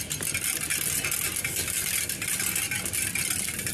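Bicycle being ridden over a rough street: a steady light rattle and hiss with many quick small ticks.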